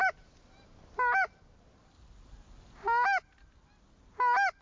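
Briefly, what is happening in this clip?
Canada goose call blown by a hunter.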